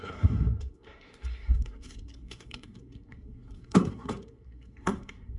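Plastic parts of a Transformers Studio Series Battletrap action figure clicking and rattling as they are twisted and pressed into place during transformation. Muffled bumps about half a second in and just before two seconds, and two sharp clicks about four and five seconds in.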